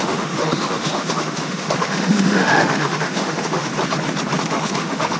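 Hands mixing damp white breadcrumb in a plastic bait tub to make a groundbait: a steady run of small crackles and rustles.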